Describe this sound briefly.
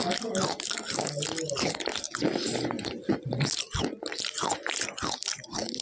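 Close-miked biting and chewing of a crunchy, powdery white substance, with dense crunches and mouth clicks.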